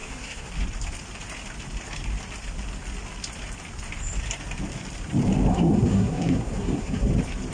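Steady rain falling, with a low roll of thunder starting about five seconds in and lasting around two seconds.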